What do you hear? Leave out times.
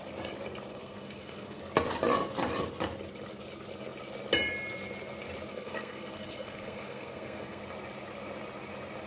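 A metal spoon stirring and scraping a thick masala in a pan, with a sizzle.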